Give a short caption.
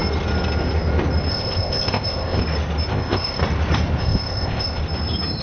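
Diesel-hauled freight train passing close by.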